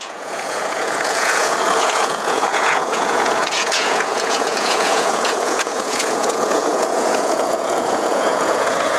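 Skateboard wheels rolling on concrete, with scattered sharp clacks of the board and a grind along a metal flat bar. The sound fades in over the first second.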